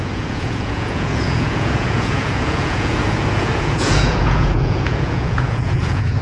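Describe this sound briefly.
Steady city street noise.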